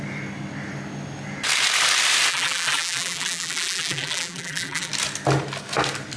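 Baking parchment crinkling and rustling as a sheet of baked cookies is slid off a metal baking tray. It starts suddenly about one and a half seconds in, loudest at first, then thins into scattered crackles with a few sharp ticks.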